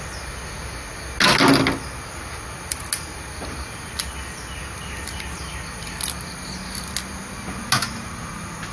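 Raw crab shell being pulled apart by hand, with a loud cluster of cracks and snaps about a second in, a few small clicks, and one more sharp crack near the end.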